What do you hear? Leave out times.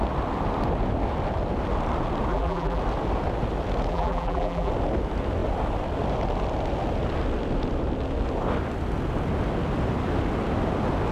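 Wind rushing over the microphone of a camera worn by a skydiver descending under an open parachute.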